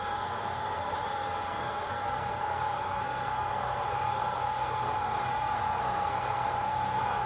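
Zhuomao ZM-R5860D BGA rework station running, its hot-air blowers giving a steady rush of air with a constant whine and a low hum while it heats the board from above and below to melt the processor's ball-grid solder.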